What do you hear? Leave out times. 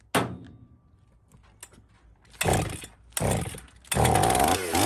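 Two-stroke chainsaw being pull-started: a few short bursts as it is pulled over.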